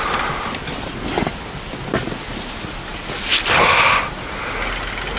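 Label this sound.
water splash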